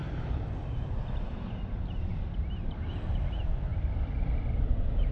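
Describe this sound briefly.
Jet airliner's engines passing, a heavy rumble with a high whine.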